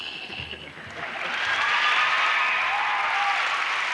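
Audience applauding, swelling about a second in and then holding steady and loud.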